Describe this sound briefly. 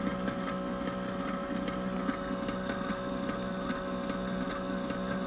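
Southern Vehicle Products pancake rotating beacon running: its small electric motor and reflector drive make a steady mechanical whir and hum.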